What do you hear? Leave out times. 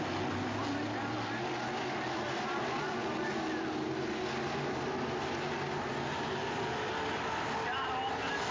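A field of dirt-track modified race cars running at speed, their V8 engines at high revs with several cars' engine notes overlapping continuously as they circle the track.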